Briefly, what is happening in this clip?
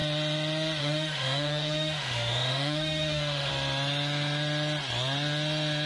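Husqvarna 395XP two-stroke chainsaw running at high revs under load, its chain cutting through a teak trunk.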